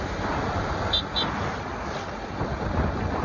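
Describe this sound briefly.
Road traffic noise, with a vehicle engine running.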